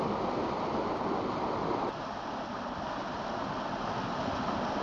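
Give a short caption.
Rushing stream water, white water tumbling through a narrow channel by a watermill.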